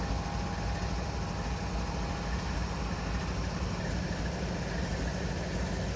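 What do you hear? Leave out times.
GE diesel-electric freight locomotives running under power as they pull a train past close by, a steady deep engine rumble.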